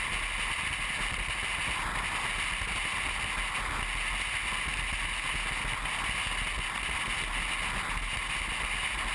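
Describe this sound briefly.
Steady noise of a car driving at highway speed: an even rush of tyre and wind noise with no changes.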